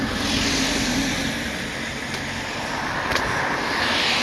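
Road traffic: cars passing along the street, a steady tyre-and-engine noise that swells twice, about half a second in and again near the end.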